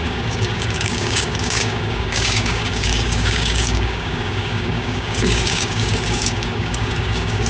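Aluminium foil wrapper of a Toblerone bar crinkling as it is handled, in short, scattered crackles.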